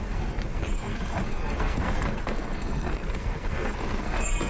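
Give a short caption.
Electric mountain bike riding down a rough dirt trail: wind rumbles on the action-camera microphone while the tyres, chain and frame clatter and rattle over the ground. A short high-pitched squeal comes and goes several times.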